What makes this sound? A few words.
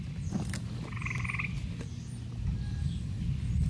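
frog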